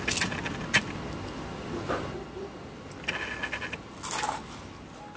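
Crisp deep-fried maida cookies (inji kothu paniyaram) being broken apart by hand: a scattered run of sharp crackles and snaps as the crust cracks, the sign of how crisp they have fried.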